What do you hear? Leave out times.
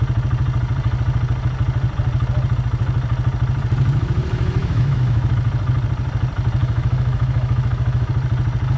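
ATV engine running on a dirt trail.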